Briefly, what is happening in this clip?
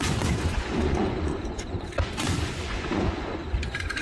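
Aerial fireworks shells bursting in quick succession.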